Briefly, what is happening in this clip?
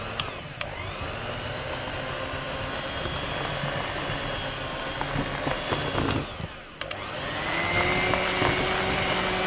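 Electric hand mixer beating flour and cinnamon into cake batter.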